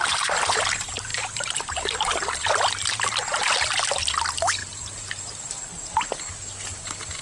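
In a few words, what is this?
water splashing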